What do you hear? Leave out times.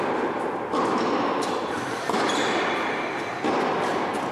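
Tennis rally on an indoor hard court.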